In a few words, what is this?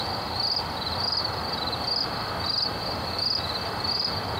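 cricket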